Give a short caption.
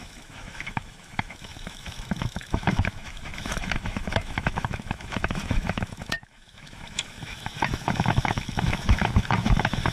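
Mountain bike riding fast down a dirt forest trail: tyres rolling over dirt and roots with constant irregular rattling and knocks from the bike.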